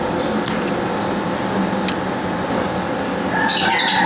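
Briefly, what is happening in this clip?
Javan myna calling.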